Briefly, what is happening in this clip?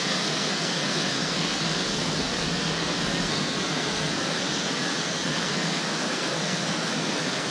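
A tall waterfall plunging into its pool, making a steady, even rush of falling water.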